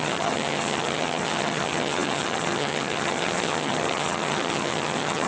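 Shallow rocky stream rushing past close by, a loud, steady wash of water.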